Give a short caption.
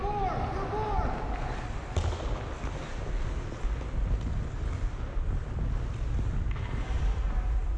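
Ice hockey skate blades scraping and carving across the ice, with wind rumble on the body-worn camera's microphone. Sharp clacks of sticks on puck and ice come throughout.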